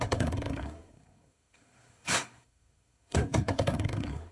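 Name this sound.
water bottle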